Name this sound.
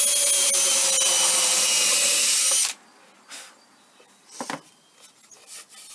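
cordless drill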